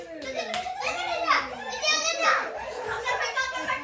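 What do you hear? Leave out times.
A group of young children calling out and shouting excitedly over one another while playing a running game, their high-pitched voices rising and falling without a break.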